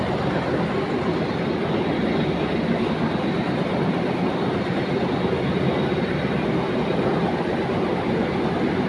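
Comber machines and other textile-mill machinery running: a loud, steady, dense mechanical noise with no pauses.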